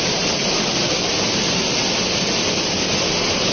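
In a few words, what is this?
fountain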